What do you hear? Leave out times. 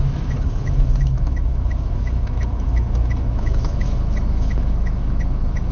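Daihatsu Mira Cocoa driving, with a steady low rumble of engine and road noise.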